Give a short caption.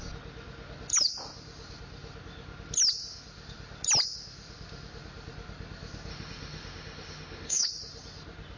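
Mountain white-eye (pleci montanus) giving six short, sharp, very high call notes, each sliding quickly downward, spaced irregularly, over a faint steady high-pitched background.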